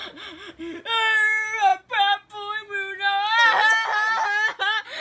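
A high voice whimpering and wailing in long, wavering cries, played from a television and heard in a small room.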